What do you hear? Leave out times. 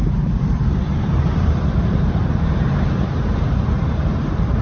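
2016 Ford Mustang GT's 5.0 L Coyote V8 through its custom Borla exhaust, heard from inside the cabin.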